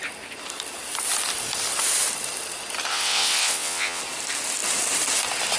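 Rustling of dry, dormant grass, with scattered small crisp clicks and crackles.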